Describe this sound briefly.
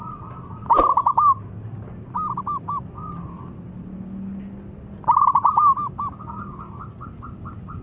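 Local zebra dove (perkutut) calling.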